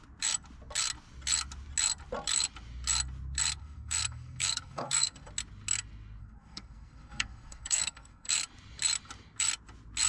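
Socket ratchet clicking steadily, about two to three clicks a second with a short pause about six seconds in, as it works a stiff 12 mm bolt loose a little at a time.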